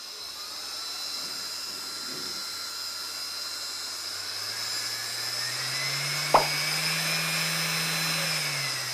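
A 775 DC motor driven through a speed controller, whining higher and louder as its speed is turned up, then easing off slightly near the end. A single sharp click comes about two-thirds of the way through.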